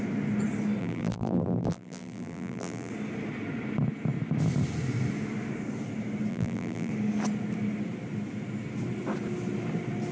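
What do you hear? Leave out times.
Automatic tunnel car wash heard from inside the car: a steady hum of wash machinery over water spray and cloth curtains sweeping the car.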